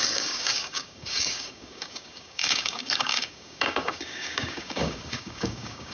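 Fraction pieces being swept up off a wooden table by hand. Soft sliding and rustling comes first, then several sharp clicks and knocks as the pieces are gathered, from about two and a half seconds in.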